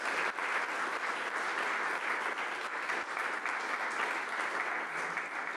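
Audience applause: many hands clapping, dense and steady.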